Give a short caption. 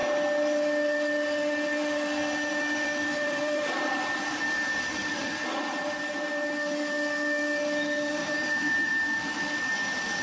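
CNC router spindle running and machining solid wood door rails.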